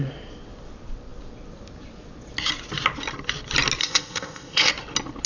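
Chopsticks clicking and tapping against a plate in a few sharp strikes, with soft rustling of leaves being folded into a ssam wrap.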